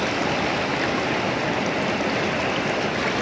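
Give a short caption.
Shallow river rushing over rocks: a steady, even rush of water.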